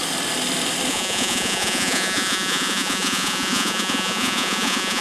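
iRobot Roomba robot vacuum running on a hardwood floor: a steady whir of its vacuum motor and brushes as it cleans.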